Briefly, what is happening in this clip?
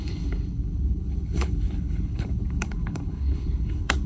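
Hockey trading cards being handled and flipped, giving a few light snaps of card stock, over a steady low hum.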